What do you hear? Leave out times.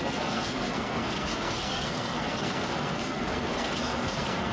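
Freight train of tank wagons rolling past: a steady noise of steel wheels on rail, with repeated clicks as the wheels cross rail joints.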